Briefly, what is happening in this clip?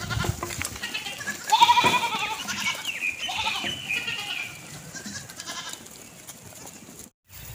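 Goats bleating.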